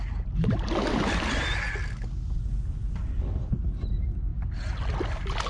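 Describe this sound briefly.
Hooked redfish thrashing at the water's surface beside a kayak, in bursts of splashing.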